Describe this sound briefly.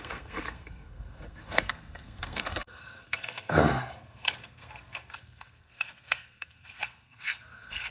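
Small metal clicks, clinks and scrapes of hand tools and axle hardware being handled while a dirt bike's rear wheel, brake and chain are fitted.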